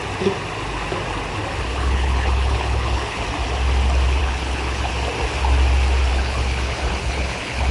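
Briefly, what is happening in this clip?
Creek water running steadily.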